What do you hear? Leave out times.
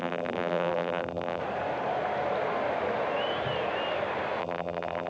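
Ballpark crowd noise: a steady murmur of many spectators in the stands.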